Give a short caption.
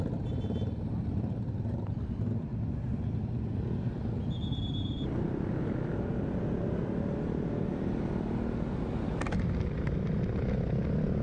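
Motor scooter engine running and wind rushing over an action camera mounted on the handlebars while riding in traffic.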